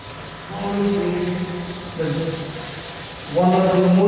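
Board duster rubbed in repeated strokes across a blackboard, wiping off chalk writing. A man's voice comes in under it and grows louder near the end.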